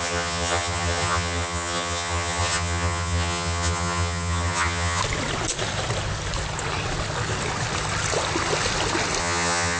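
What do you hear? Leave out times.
Small sea waves lapping and washing around rocks in shallow water at the shore.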